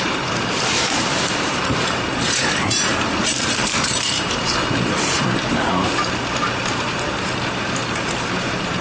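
Light metallic clicks and scrapes of lock picks and a tension tool working in the keyway of a CISA 220/50 padlock during single-pin picking, with a cluster of louder metal clinks between about two and a half and four seconds in.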